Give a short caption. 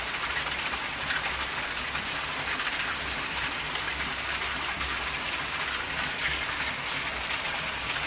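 Heavy rain pelting standing water on a tiled floor: a steady, dense hiss of drops splashing.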